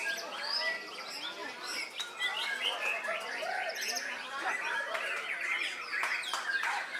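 Many caged songbirds singing at once, white-rumped shamas among them: a dense, unbroken tangle of overlapping whistles, chirps and trills.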